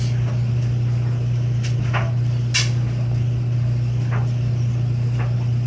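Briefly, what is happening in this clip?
A steady low hum.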